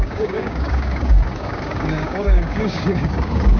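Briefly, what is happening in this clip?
Bus engine idling close by with its hood up, a steady dense running noise with irregular low thuds, and people talking faintly over it.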